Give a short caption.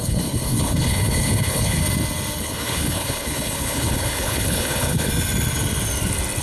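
Radio-controlled scale Alouette helicopter flying in, hovering low and landing, its motor and rotor giving a steady whine.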